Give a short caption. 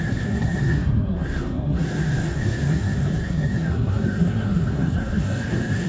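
JJRC H36 micro quadcopter's four tiny coreless motors and propellers whining in flight.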